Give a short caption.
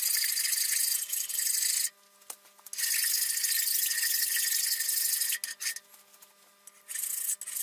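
A hand file scraping along the edges of a cast iron vice jaw to take off the sharp corners left by fly cutting.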